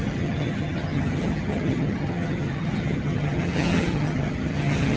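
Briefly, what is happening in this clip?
R160 subway train heard from inside the car as it pulls out of a station and speeds up into the tunnel.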